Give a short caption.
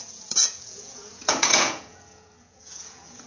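Metal utensil scraping and tapping against a wok, over a fading sizzle from the hot pan.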